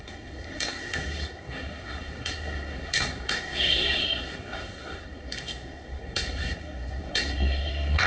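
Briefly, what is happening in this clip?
Wire whisk stirring curd in a ceramic bowl. The metal wires clink and tap irregularly against the bowl, and a couple of the clinks ring briefly.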